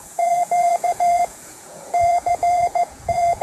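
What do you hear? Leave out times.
Hand-sent Morse code from a ham radio transceiver's CW sidetone: a single steady pitch keyed on and off in dots and dashes, calling CQ for a contact.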